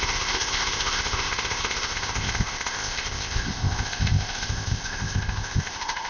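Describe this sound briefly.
Small engine of a self-propelled reaper-binder running steadily under load as it cuts wheat.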